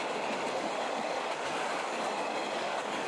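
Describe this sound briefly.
Eight-car train of KiHa 56 diesel railcars passing close by, engines running and wheels clattering over the rail joints.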